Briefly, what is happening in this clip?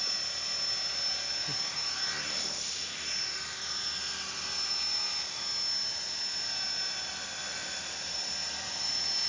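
E-flite Blade 400 electric RC helicopter hovering: a steady high-pitched motor and gear whine over the rotor noise.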